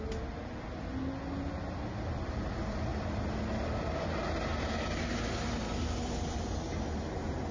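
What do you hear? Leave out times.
Inside a moving city bus.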